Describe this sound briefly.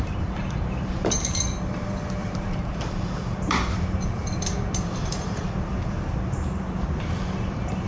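Scattered short metallic clicks and clinks of a hand screwdriver and lock hardware being worked on a door's edge plate, a few a little louder than the rest, over a steady low hum.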